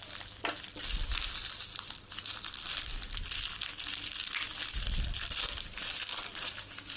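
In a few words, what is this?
plastic bag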